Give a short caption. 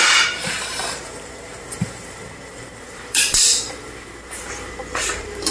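Kitchen knife and ceramic plates clattering and clinking against each other on the countertop.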